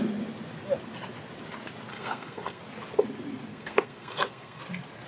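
Long-tailed macaques moving about on dry leaf litter: faint scattered rustles and clicks, busiest about three and a half seconds in, with a couple of brief faint squeaks.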